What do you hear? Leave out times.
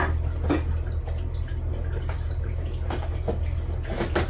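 Cardboard box and plastic tray of an action figure's packaging being handled and opened.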